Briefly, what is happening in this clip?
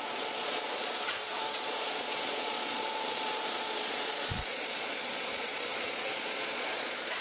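Surface grinder's wheel grinding the top face of a straight edge in a light pass of about half a thousandth, with spray-mist coolant: a steady even hiss.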